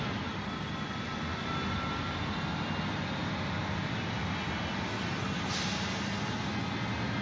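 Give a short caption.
Detroit Diesel Series 50 inline-four diesel and Voith automatic transmission of a 1989 Gillig Phantom transit bus running steadily under way, heard inside the cabin near the rear, with a low rumble.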